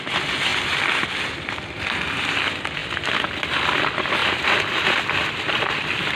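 Rustling and crisp, irregular crackling of leaves as a bunch of cut green bamboo leaves is handled and pushed into a sack over dry bamboo leaf litter.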